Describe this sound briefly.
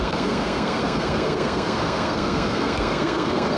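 Steady rushing of the Niagara River's whitewater rapids far below, mixed with wind buffeting the microphone.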